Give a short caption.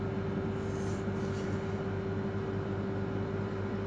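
A steady mechanical hum with a constant low drone and an even tone above it, unchanging throughout.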